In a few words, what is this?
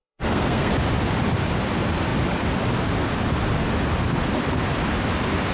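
ambient noise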